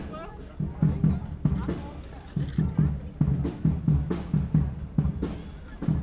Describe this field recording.
soundwalk during the 25th anniversary of the fall of the berlin wall, the city, the country & me: november 9, 2014